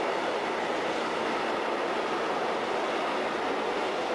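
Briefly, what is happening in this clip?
Intermodal freight train of pocket wagons carrying lorry trailers rolling past: a steady loud rush of wheel and rail noise.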